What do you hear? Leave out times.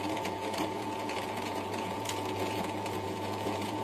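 Electric meat grinder running steadily under load, a constant motor hum with a steady whine, as it extrudes moistened chicken feed mash through its plate into strands.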